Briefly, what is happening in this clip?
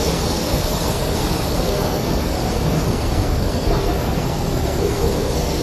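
Fifth-generation Hong Kong Peak Tram funicular car rolling down the track and passing close by as it draws into a stop, with a steady rumble of wheels on rails.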